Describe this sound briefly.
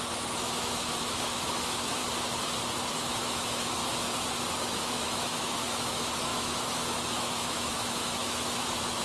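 Steady, even hiss with a low, constant hum underneath, unchanging throughout, with no distinct events.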